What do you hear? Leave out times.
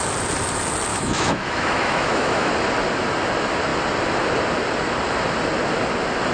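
Steady rushing of the airstream over the onboard camera's microphone on an RC glider in flight.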